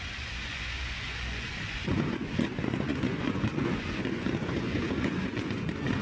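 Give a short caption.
Fireworks display.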